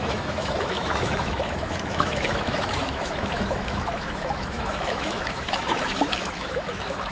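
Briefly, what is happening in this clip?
River current flowing and gurgling around a wading angler, a steady rush of moving water with a few louder swells.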